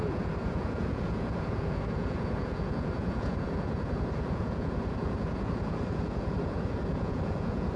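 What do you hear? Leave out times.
Boeing 757 twin-engine jetliner on a low flyby toward the listener: a steady, even rumble of its jet engines, with a rapid flutter in the low end.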